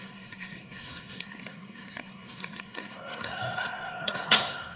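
A plastic bag of sorghum grains crinkling and clicking faintly as it is handled. From about three seconds in, a rooster crows in the background: one long call that falls in pitch at the end, with a sharp click from the bag partway through.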